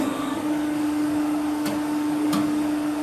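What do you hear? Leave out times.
Ormac shoe lasting machine running with a steady hum, with four sharp mechanical clacks as its jaws and pincers work on the shoe.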